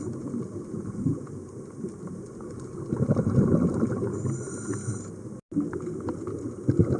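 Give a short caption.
Scuba diver's breathing heard through an underwater camera.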